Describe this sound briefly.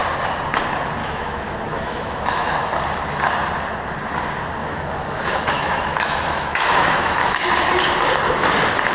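Ice hockey play on an indoor rink: skate blades scraping and carving the ice, with a few sharp clacks of sticks and puck.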